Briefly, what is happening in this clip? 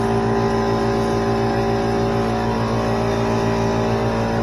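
A small 21-gallon air compressor runs with a steady hum, under the steady hiss of air from an LVLP gravity-feed spray gun spraying base coat.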